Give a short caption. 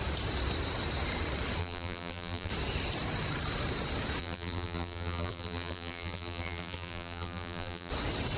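Tropical forest ambience: a steady high-pitched insect drone.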